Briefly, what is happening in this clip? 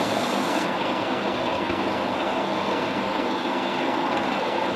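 Bench belt-and-disc sander running steadily while a piece of horn is ground against the sanding disc. The grinding hiss grows harsher and eases off at times as the horn is pressed on and lifted away.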